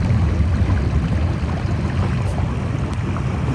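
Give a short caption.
River water flowing past a stony shore: a steady rushing with a low rumble, fading gradually.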